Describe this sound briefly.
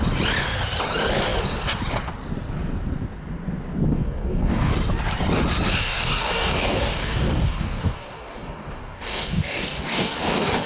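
Traxxas X-Maxx RC monster truck's brushless electric motor whining as the truck accelerates away in bursts, the whine rising in pitch with each run, over a low wind rumble on the microphone.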